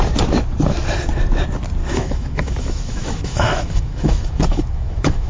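Scattered soft knocks, scuffs and rustling as a molded rubber floor liner is pushed and shuffled into place on a car's floor.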